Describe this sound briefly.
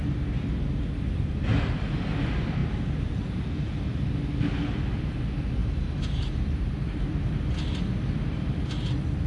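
Steady low rumble of wind on the microphone.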